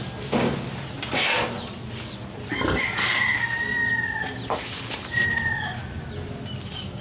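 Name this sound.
rooster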